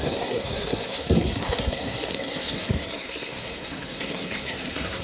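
Masala-coated fish pieces frying in hot oil in a steel pan on a portable gas stove: a steady sizzle with fine crackles. A couple of low thumps, the loudest about a second in.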